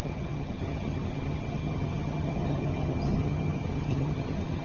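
Inside the passenger cabin of a Yamagata Shinkansen Tsubasa train under way: a steady low rumble of wheels and running gear, with a thin steady high tone over it.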